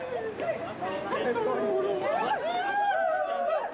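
People talking over one another: indistinct overlapping conversation.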